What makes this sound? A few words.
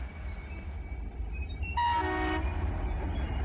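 train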